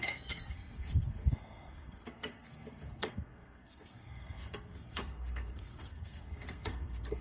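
Hand tools working on a rear brake caliper: a sharp, ringing metal clink just after the start, then scattered small metal clicks and ticks as the caliper bolts are worked loose.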